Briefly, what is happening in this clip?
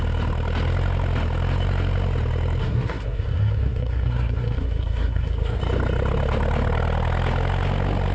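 The 1950 Ferguson TED20 tractor's four-cylinder engine, running on petrol, runs steadily at an even speed as the tractor drives along.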